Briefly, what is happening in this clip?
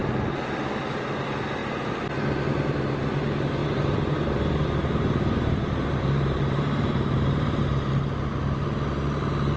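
Kubota tractor's diesel engine running steadily under load while its rear rotary tiller churns through flooded rice-paddy mud, with water splashing.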